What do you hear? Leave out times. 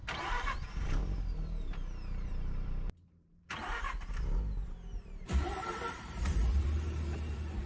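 Mazda RX-8's twin-rotor Wankel rotary engine started several times in separate spliced clips, each start catching into a steady high idle.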